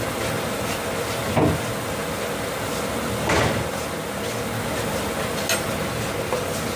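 Steady hum of an induction cooktop running under a kadai of frying masala, broken by three sharp metal clanks about two seconds apart. The last clank comes as the steel spoon is lifted from the pan.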